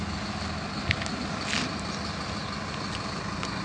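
Intercity coach bus engine idling with a steady low hum.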